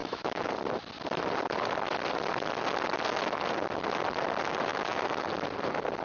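Strong wind buffeting the camera's microphone: a loud, ragged rushing noise with gusty crackle, easing briefly about half a second in.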